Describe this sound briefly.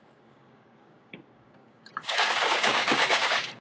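Plastic pouch of powdered shake mix crinkling and rustling in two stretches of handling.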